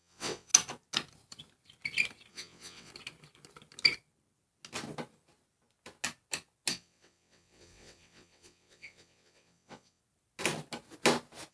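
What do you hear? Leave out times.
Socket on a hand speed handle running steel bolts down into the aluminium 09G transmission case: irregular metallic clicks and rattles in short clusters, with quiet gaps between.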